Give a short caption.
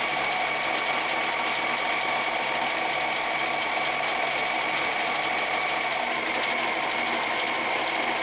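Frister + Rossmann 1080 sewing machine running steadily, stitching decorative stitches through fabric, with a steady motor whine.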